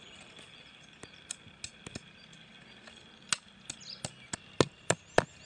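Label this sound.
machete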